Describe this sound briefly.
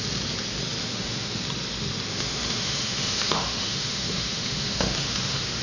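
Diced charque (dried salted beef) sizzling steadily in hot coconut oil in a frying pan, with chopped garlic and onion just added. A silicone spatula stirs it.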